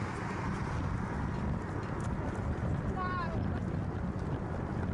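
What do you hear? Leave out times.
Wind noise on the microphone of a low-mounted action camera on a moving bicycle, mixed with tyre rumble and road traffic.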